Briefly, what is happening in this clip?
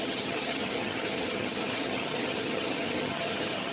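Spray-booth extractor fan running steadily while an airbrush sprays a heavily thinned clear coat at high air pressure.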